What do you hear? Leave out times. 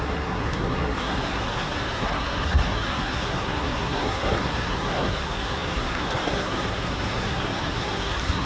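Steady outdoor street ambience: a low rumble of traffic and idling vehicles, with faint distant voices.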